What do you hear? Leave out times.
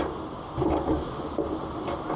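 Steady rush of wind and white-water river below a bungee jump platform, broken by irregular knocks and rattles from the bungee rig.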